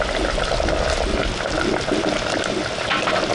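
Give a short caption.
Shallots frying in hot ghee in a clay pot, sizzling steadily.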